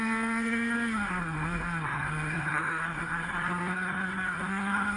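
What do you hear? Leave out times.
125 cc two-stroke racing kart engine running flat out and heard from onboard. The revs climb steadily along the straights and drop sharply into the corners.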